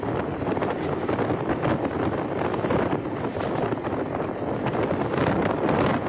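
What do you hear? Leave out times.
Wind rushing hard over the microphone from the open side of a moving passenger train, over the steady running noise of the coaches on the rails.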